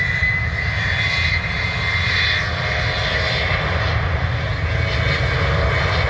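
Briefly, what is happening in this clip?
Boeing 717's twin rear-mounted Rolls-Royce BR715 turbofans spooling up for takeoff.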